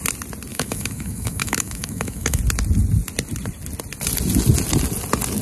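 Wood fire crackling in a steel fire ring, with irregular sharp pops over a low rumble.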